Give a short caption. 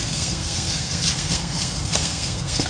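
Pork chops being mixed by a gloved hand in soy-sauce marinade in a stainless steel bowl: soft, irregular wet squishing with faint taps, over a steady low hum.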